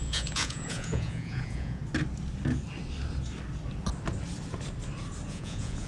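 Hand trigger spray bottle squirting soapy water onto a motorcycle's plastic side fairing in several short sprays, with one louder knock about two and a half seconds in.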